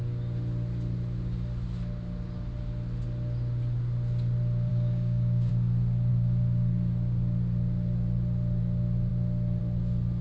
Sanmin, Kaohsiung - In the hotel room